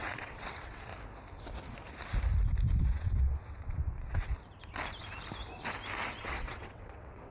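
Footsteps crunching and rustling through dry fallen leaves and twigs on a forest floor, in scattered irregular steps. A low rumble sits under the steps about two to three seconds in.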